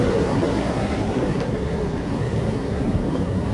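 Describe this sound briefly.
Steady low rushing noise, rising and falling a little in loudness now and then.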